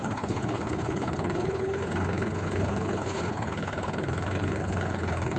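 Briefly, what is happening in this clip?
New Holland 3630 Super Plus tractor's three-cylinder diesel engine with inline injection pump, running under way.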